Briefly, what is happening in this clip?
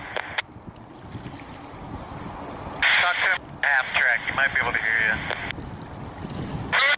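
Unlimited hydroplane's turbine engine running at speed.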